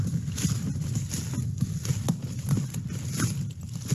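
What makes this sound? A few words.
footsteps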